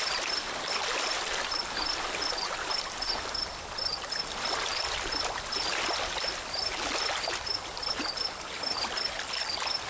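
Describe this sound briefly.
Lake water swishing and splashing now and then around a small wooden boat.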